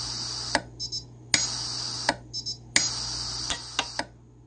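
Micro-TIG welder firing three times on a fine 14k gold chain link at its lowest setting, about 3 watt-seconds. Each weld is a sharp snap followed by about a second of high hiss.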